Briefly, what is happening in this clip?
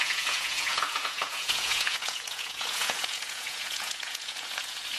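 Food sizzling in hot oil in a wok while a spatula stirs it, with a few sharp clicks of the spatula against the pan.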